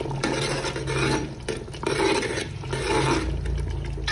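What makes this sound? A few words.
stirring pot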